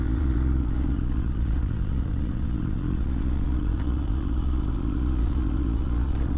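Suzuki GSX650F's inline-four engine idling steadily at a standstill, with no revving.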